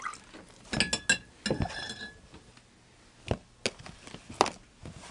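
A metal spoon clinking against glass cups as dye powder is spooned into hot water. There is a cluster of clinks about a second in, one ringing briefly, then a few single taps, along with wet drips.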